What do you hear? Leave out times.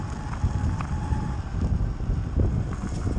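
Electric mountainboard on the move: the whine of its twin 6384 brushless motors and belt drive rising and falling in pitch with speed, over the rumble of pneumatic tyres and wind buffeting the microphone.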